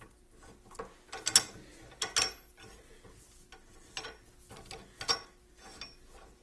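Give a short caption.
Steel slide hammer shaft being screwed by hand into a threaded puller attachment: metal threads scraping and clicking irregularly, with a few sharper metallic clicks.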